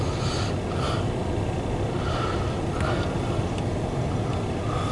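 CSX intermodal freight train rolling past, a steady low rumble heard from inside a car, with one sharp click about three seconds in.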